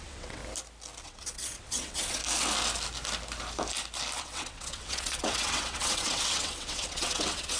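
Gift wrapping paper and tissue paper crinkling and tearing as a wrapped present box is unwrapped and opened, starting about a second in.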